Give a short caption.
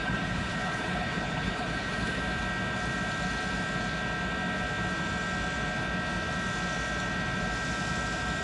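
Monarch 10EE lathe running steadily with its spindle turning: the motor-generator DC variable-speed drive gives a constant hum with several steady high whining tones.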